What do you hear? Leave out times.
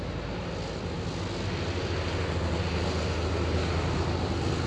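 Five GE diesel-electric locomotives (ES44AC and C40-8 units) working at full throttle at the head of a heavy freight train, a deep engine throb growing steadily louder as they approach.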